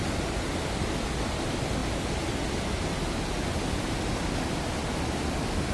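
Water pouring out of a rock-cut diversion tunnel and rushing down as a whitewater torrent: a steady, loud rush of water.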